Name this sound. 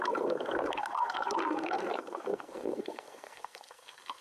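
canoe paddling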